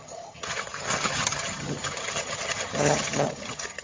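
Plastic instant-noodle packets crinkling and rustling as they are picked up and stacked on a table, with a brief low murmur about three seconds in.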